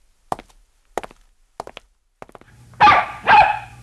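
A few short, sharp clicks about two-thirds of a second apart, then a dog barking twice near the end.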